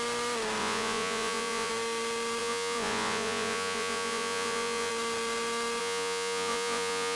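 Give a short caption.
600cc race bike engine under full throttle, heard onboard with wind rush: the revs climb from low out of a corner.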